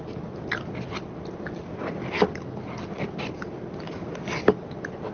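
Close-miked eating: chewing mouthfuls of chili cheese fries, with scattered small clicks and ticks as a plastic fork scoops in a paper bowl. The sharpest ticks come about two and a half and four and a half seconds in.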